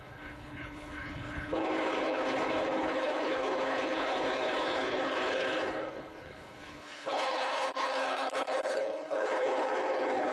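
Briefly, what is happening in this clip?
Air horn of a CN freight train led by two GE ET44AC locomotives, sounding the grade-crossing signal: two long blasts, a short one and a final long one held as the locomotives reach the crossing.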